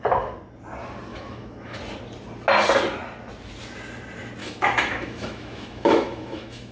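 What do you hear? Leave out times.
Chef's knife chopping fresh parsley on a cutting board.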